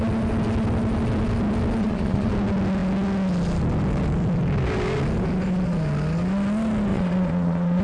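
Loud, steady motor hum over a noisy hiss; about halfway through its pitch dips and wavers for a couple of seconds, then steadies again.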